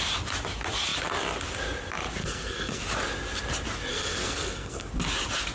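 Hands rubbing and tugging at trouser fabric and the leather of new black Blundstone Chelsea boots: faint rustling and scuffing with a few light clicks, and a soft thump near the end.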